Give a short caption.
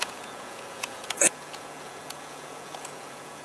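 Steady low noise inside a moving car.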